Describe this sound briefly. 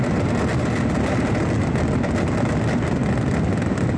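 Massed fireworks barrage: a dense, continuous run of rapid explosions and crackling over a heavy rumble.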